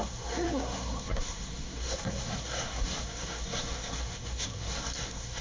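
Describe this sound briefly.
Paper towel rustling faintly as hands are wiped with it, over a steady low hum.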